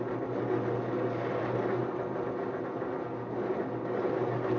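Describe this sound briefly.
Benchtop drill press motor running steadily while its bit drills a rivet hole through a knife handle scale.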